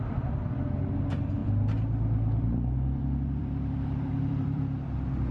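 Engine of a Ram heavy-duty dually tow truck working hard at steady revs as it drags a chained, wrecked Toyota Tacoma out of the bushes. A couple of sharp clicks come in the first two seconds.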